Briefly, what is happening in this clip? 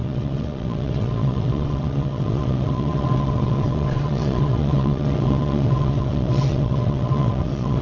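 Copenhagen S-tog electric commuter train heard from inside the carriage while running: a steady low rumble from the wheels on the track.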